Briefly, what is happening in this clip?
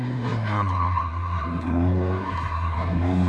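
Rally car engine revving hard, its pitch climbing and falling again and again.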